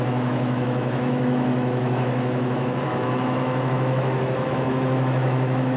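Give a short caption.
Kohler engine on a zero-turn mower running steadily at its 3600 RPM fast speed setting with the mower deck engaged, the governor holding the speed constant as the load changes.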